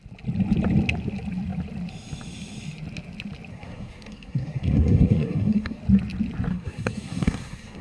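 Scuba regulator breathing heard underwater: bubbling, rumbling exhalations starting about half a second in and again around five and six seconds, with a hissing inhalation around two seconds in and another near the end.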